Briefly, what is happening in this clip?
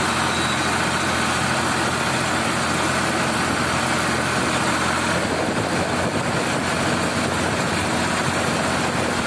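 Ford 3600 tractor's three-cylinder engine running steadily at full road speed, heard from the driver's seat close to the exhaust stack.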